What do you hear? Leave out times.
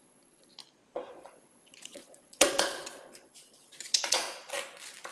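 Hands handling a plastic modular switch plate and switch modules in clear plastic packets: crinkling of the packets, with sharp clicks and knocks of plastic against a hard floor.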